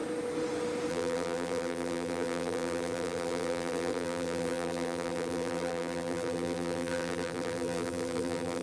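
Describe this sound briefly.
TIG welding arc burning on a 2-inch pipe joint welded in the 6G position.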